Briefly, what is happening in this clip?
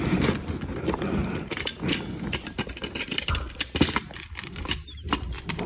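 Irregular rustling and crinkling broken by light metallic clicks and rattles: capuchin monkeys handling paper and packaging and working the metal latches on a wooden busy board.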